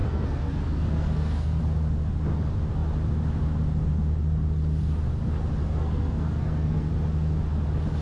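Boat engine running steadily under way, a constant low hum, with wind buffeting the microphone and the wash of water alongside.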